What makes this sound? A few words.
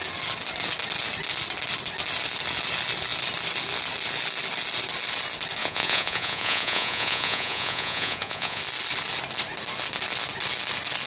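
welding arc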